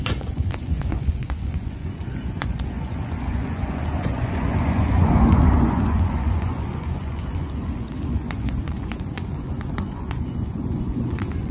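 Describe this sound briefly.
Brushwood bonfire of dry twigs and branches burning, with a low steady rush of flame and scattered sharp crackles and pops.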